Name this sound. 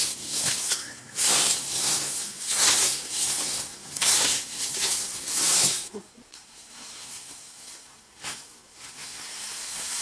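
scythe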